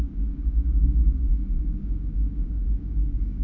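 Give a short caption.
Steady low road and engine rumble inside a car's cabin as it drives along a street.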